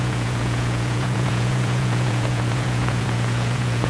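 Steady hiss with a low mains hum, the background noise of an old film soundtrack, with one faint click about four seconds in.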